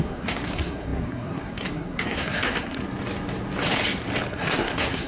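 Plastic Ziploc freezer bag crinkling and rustling in irregular crackles as a frozen steak is slid into it, louder about three and a half seconds in. A faint steady hum runs underneath.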